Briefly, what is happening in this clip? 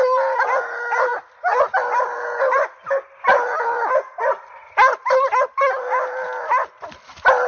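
Several Treeing Walker coonhounds barking treed at the base of a tree.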